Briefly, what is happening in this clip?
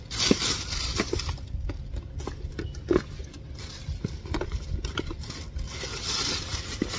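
Thin plastic shopping bags rustling and crinkling while toiletry bottles and small packages are handled and set into a clear plastic caddy, with scattered light knocks and clicks and one sharper knock late on.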